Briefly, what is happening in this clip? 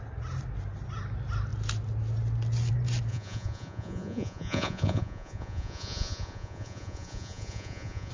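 Crows cawing in the background.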